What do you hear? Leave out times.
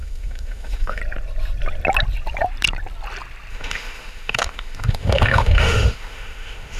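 Sea water sloshing and lapping against a camera held at the surface, with a steady low rumble and a handful of irregular louder splashes and gurgles as the water washes over it.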